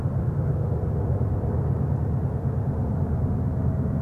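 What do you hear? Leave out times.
BNSF diesel locomotives working a train up a grade.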